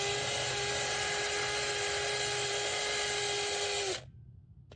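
A handheld power tool running at a steady high speed with an even whine, then switched off about four seconds in.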